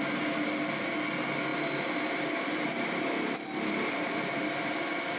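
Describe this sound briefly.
Crank grinding machine running, its wheel grinding down the worn bearing journal of a submersible motor rotor under a flood of coolant, to bring it to size for new bushes.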